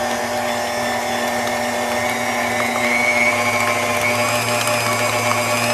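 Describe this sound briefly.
KitchenAid tilt-head stand mixer running steadily, its motor humming and whining as the beater churns a thin sweet potato pie batter in the steel bowl.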